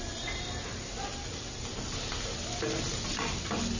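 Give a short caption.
Chopped onion and meat sizzling in oil in a nonstick frying pan.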